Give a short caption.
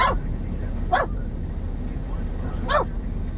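Pit bull puppy yipping.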